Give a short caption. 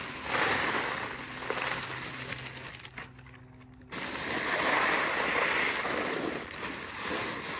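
Small red decorative stones poured out of a bag onto a bed around a mailbox post, making a hiss and rattle. It comes in several long pours with pauses between, and a few sharp clicks later on.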